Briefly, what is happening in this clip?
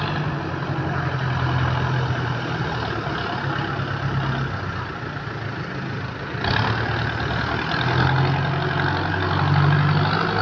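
Diesel engines of a JCB backhoe loader and a road roller running under load while the backhoe works to free the roller stuck in soft soil. The engine hum jumps abruptly in level and character a few times.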